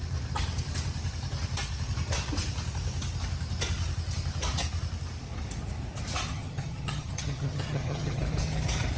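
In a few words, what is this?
engine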